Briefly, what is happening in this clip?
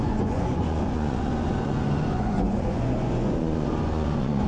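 Turbocharged BMW M3 drift car's engine heard from inside the cabin, revving hard and constantly rising and falling in pitch as the throttle is worked through slides.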